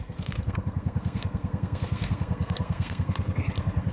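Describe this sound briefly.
Off-road utility vehicle's engine idling with a steady, even pulse.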